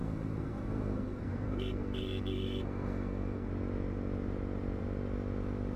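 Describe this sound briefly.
Motorcycle engine running steadily while riding.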